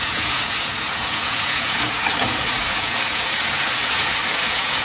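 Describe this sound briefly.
Shrimp, squid, peppers and tomato sizzling steadily in a non-stick frying pan while a wooden spatula stirs them, with a few sharp knocks of the spatula against the pan.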